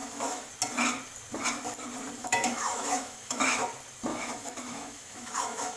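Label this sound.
spatula stirring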